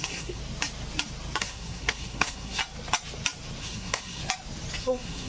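A utensil knocking against the dish, about two or three knocks a second, as chopped onion, chili, ginger and cucumber are mixed together. A steady low rumble runs underneath.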